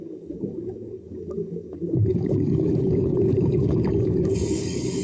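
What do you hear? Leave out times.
A diver breathing underwater through a scuba regulator, heard close to the camera.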